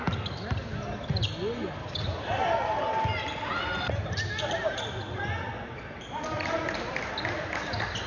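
Live sound of a basketball game in a large gym: a ball bouncing on the hardwood court amid players' and spectators' shouts and chatter, all echoing around the hall.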